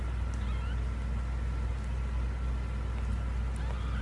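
A very young kitten giving faint, high-pitched mews, once about half a second in and again near the end, over a steady low hum.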